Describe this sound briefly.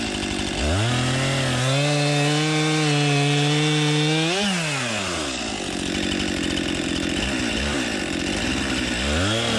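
Stihl chainsaw running at high revs.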